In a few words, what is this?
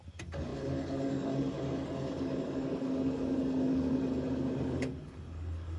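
motor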